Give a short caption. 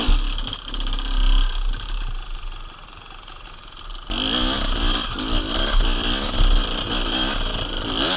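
Two-stroke Beta enduro motorcycle engine revving up and down as it picks its way uphill over loose brush and rocks, with knocks and clatter from the bike and debris.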